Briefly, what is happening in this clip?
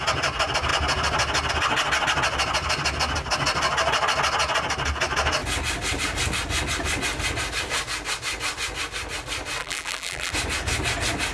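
A metal file scraping along wooden knife-handle scales clamped in a vise, in rapid back-and-forth strokes with two brief pauses.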